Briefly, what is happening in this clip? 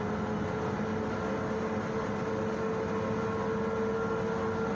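Inside a PAZ-32054 bus under way: the steady drone of its ZMZ-5234 V8 petrol engine and road noise, with a whine that rises slowly in pitch as the bus picks up speed.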